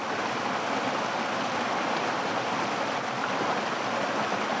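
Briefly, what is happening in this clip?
Valley stream rushing steadily.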